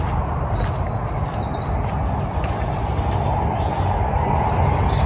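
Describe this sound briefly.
Small woodland birds singing and calling, short chirps and trills coming on and off throughout, over a steady low background rumble.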